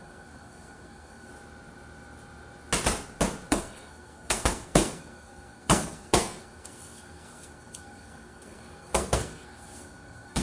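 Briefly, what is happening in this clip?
Boxing gloves punching a hanging heavy bag: sharp slaps in quick combinations of two to four hits with short pauses between.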